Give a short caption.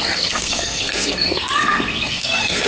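People eating by hand: irregular short smacks, slurps and chewing noises, with a few bird chirps in the background.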